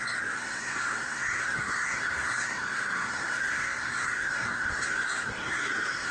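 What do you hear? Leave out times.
Crows cawing continuously, the calls running together without a break.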